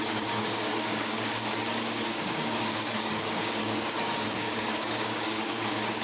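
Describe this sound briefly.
A long frame of yarn-winding machines in a textile mill running: a loud, steady machine hiss and hum with several constant tones in it, unchanging throughout.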